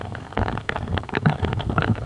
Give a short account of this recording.
Rainy, windy day. Some ice sheets left in flooded meadow. contact microphones on ice.